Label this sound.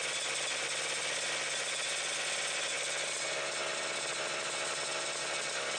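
motorcycle engine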